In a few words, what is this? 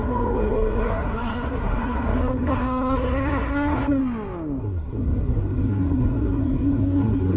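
motorcycle engine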